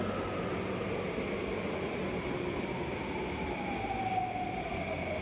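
Metro train pulling into a station platform, its motor whine falling steadily in pitch as it slows.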